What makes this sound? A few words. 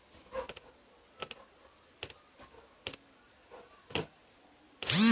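clicks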